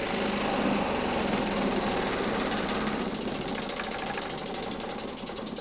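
Delta drum sander's motor switched off and its cloth buffing wheel coasting down: the whir fades gradually, and a rapid, even pulsing comes in and slows as the wheel spins down.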